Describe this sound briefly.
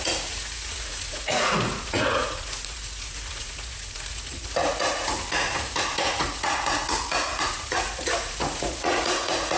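Fried rice being stirred in a nonstick frying pan.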